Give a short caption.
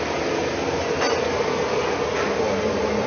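A steady background hum, with a few light clinks of a metal ladle against a steel pot and plate as peanut sauce is spooned over gado-gado.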